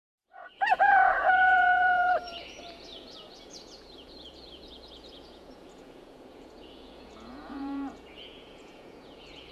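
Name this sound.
rooster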